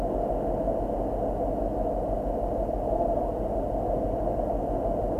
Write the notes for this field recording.
Vibrations recorded on a ferry to the Isle of Islay. Recorded with a Sound Devices MixPre-6 mkII and a LOM Geofón.